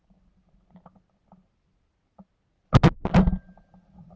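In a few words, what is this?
shotgun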